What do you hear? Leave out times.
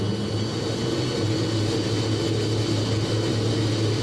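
Ransome heavy-duty turning-roll driver's AC variable-speed drive motor and gearing running with a steady hum and a thin high whine.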